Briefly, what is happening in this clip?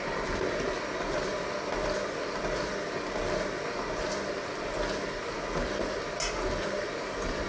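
A few sharp clicks as dough hooks are fitted.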